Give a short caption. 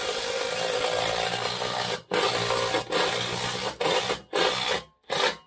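Parkside Performance PDSSAP 20-Li B2 cordless brushless impact driver run in separate trigger pulls.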